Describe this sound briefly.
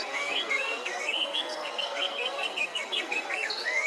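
Many shrill whistling chirps, each a quick rising or falling glide, overlap continuously above the murmur of a street crowd.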